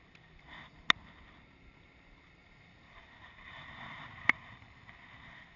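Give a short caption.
Handling noise on a small boat: a few isolated knocks.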